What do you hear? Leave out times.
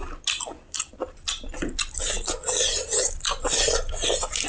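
Close-miked chewing of rice and side dishes eaten by hand: quick irregular mouth clicks and smacks.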